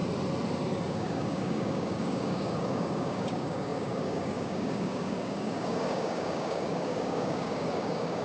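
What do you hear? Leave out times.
Single-engine propeller plane's engine and propeller drone, heard inside the cabin during descent and approach.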